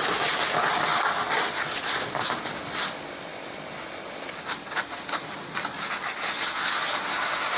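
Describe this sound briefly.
Stiff pages of a photo album being turned and handled.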